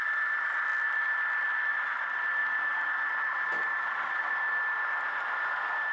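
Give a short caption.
A model train locomotive's small electric motor and gearing running steadily, a high whine over a hiss.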